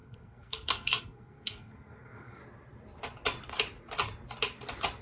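A ceiling fan running with a faint low hum, overlaid by sharp, irregular clicks: three close together about half a second in, one more a second later, then a quick run of about nine near the end.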